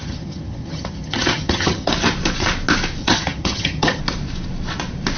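Tarot cards being shuffled and drawn from the deck by hand: a run of irregular short card snaps and flicks, coming in spells.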